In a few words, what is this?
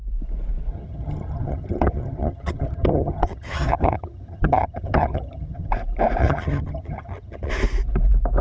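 speargun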